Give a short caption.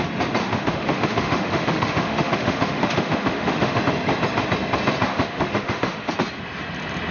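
A freight train hauled by a Chichibu Railway Deki 300-class electric locomotive passes close by, pulling a long string of hopper wagons loaded with limestone. The wheels give a rhythmic clickety-clack over the rail joints.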